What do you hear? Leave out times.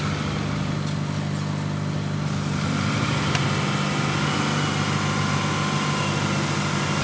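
Heavy diesel engine of earthmoving machinery running steadily, with small swells in level now and then.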